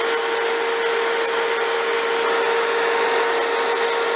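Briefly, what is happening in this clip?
Bosch GSB 550 corded 550-watt impact drill running free with no load: after a click.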